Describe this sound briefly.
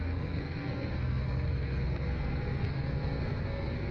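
Diesel railcar engine idling at a station platform.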